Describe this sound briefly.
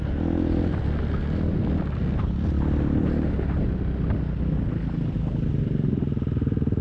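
Enduro dirt-bike engine running under the rider, heard from a helmet camera while riding over rough ground, its note rising and falling with the throttle.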